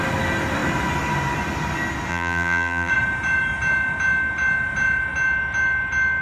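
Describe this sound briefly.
Electric commuter train passing a level crossing, its motors giving a high whine.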